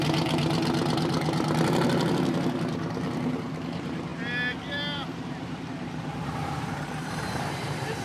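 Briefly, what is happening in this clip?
Hot-rod and custom-vehicle engines running as they cruise slowly past on the street.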